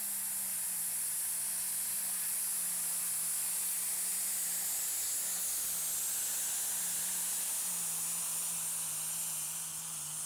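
A pulling tractor's engine at full throttle, hauling the weight sled down the track. A very loud, steady engine drone with a high whine above it; the engine note drops a little in pitch about seven and a half seconds in as it works against the sled.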